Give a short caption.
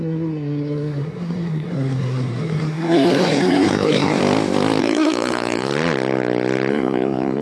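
Rally motorcycle's single-cylinder engine at high revs, its pitch stepping down and climbing again several times with the gear changes.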